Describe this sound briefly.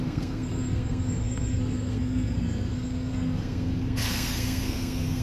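Interior of a Volvo B290R city bus on the move: a steady engine drone and road rumble.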